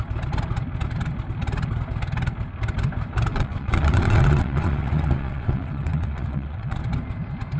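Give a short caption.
Rolls-Royce Griffon V12 aero engine on a trailer stand being started.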